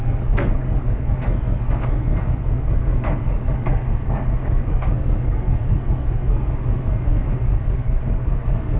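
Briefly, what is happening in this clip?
A steady low rumble throughout.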